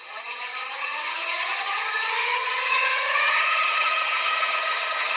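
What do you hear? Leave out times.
Planetary-geared 36 V 500 W e-bike rear hub motor spinning up under power with the wheel off the ground.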